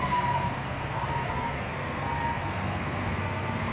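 Street traffic noise: vehicle engines running and a steady hum of road noise. In the first half a few short, slightly falling high tones repeat about once a second and fade away.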